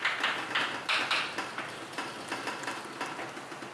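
Chalk writing on a blackboard: a run of short taps and scratches, about three a second, growing fainter toward the end.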